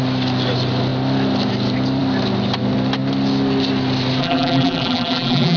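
Geo Prizm's engine held at high revs, heard from inside the car's cabin while it drives through mud; the pitch stays steady with only a slight waver.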